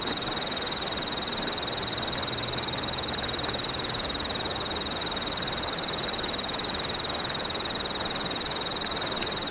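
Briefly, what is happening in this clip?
Night ambience: a steady chorus of calling night animals, with one continuous high trill over a constant hiss and a faint low hum.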